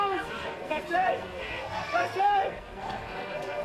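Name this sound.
shouting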